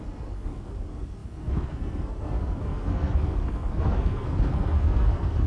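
Wind buffeting the microphone: an uneven low rumble that dips a little past a second in and picks up again about two seconds in.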